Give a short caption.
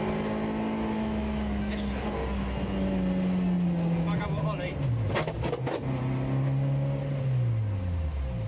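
Rally car engine heard from inside the cabin, pulling hard along a stage: the engine note climbs, steps down suddenly at each upshift and holds high for long stretches.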